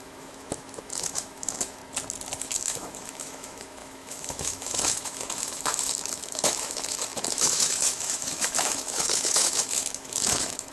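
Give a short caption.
Plastic shrink-wrap being torn and crinkled off a DVD case by hand.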